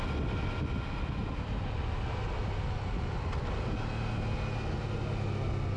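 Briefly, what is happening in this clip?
Suzuki V-Strom 650 XT's 645 cc V-twin engine running on the move, its note rising and falling a few times, over a steady low rush of wind and road noise.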